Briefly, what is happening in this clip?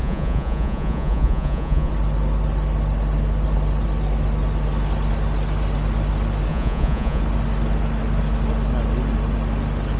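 Steady low drone of an engine running at an even speed.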